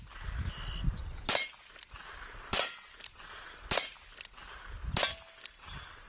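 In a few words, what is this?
revolver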